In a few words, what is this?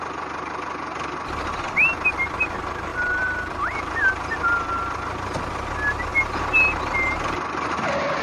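toy tractor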